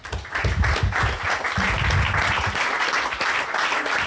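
Small audience applauding, the clapping starting about a third of half a second in and carrying on steadily.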